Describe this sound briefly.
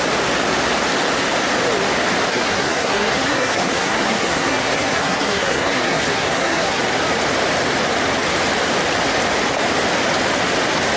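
River water rushing steadily over a shallow, rocky riffle, close to the microphone: an even, unbroken rush.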